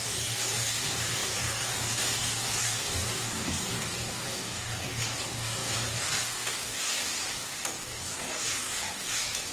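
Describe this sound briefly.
Onions and ginger-garlic paste sizzling in hot oil in an aluminium karahi, stirred with a metal spatula.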